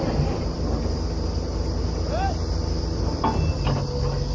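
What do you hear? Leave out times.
Borewell drilling rig's engine running low and steady, under a steady high-pitched buzz.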